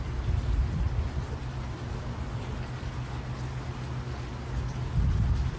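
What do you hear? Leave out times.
Wind buffeting an outdoor microphone.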